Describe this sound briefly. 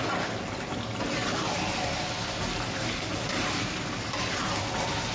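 Chicken pieces in thick masala sizzling as they dry-fry in a kadai, stirred with a flat metal spatula that scrapes and knocks against the pan a few times. This is the last few minutes of frying, as the fry cooks down dry.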